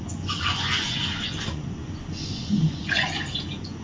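Coconut milk poured from a measuring cup into a frying pan, splashing in twice.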